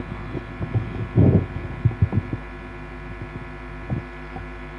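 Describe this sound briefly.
Steady electrical hum from a microphone and sound system.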